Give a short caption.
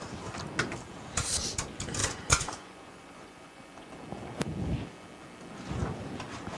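A steel cup pressing graham cracker crumbs into a metal cake pan, with scattered scrapes and light metal-on-metal knocks.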